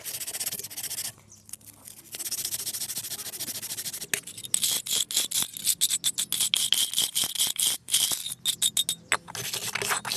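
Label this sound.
wire brush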